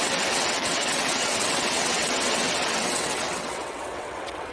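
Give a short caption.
Gauge 1 model of a Stanier Coronation Pacific and its coaches running on the track, a rushing, rattling noise that grows louder as the train comes up to the microphone.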